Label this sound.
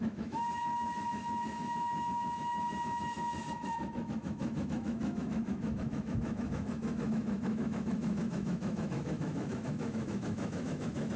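steam locomotive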